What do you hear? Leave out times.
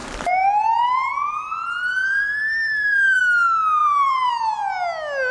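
Vehicle siren sounding a slow wail.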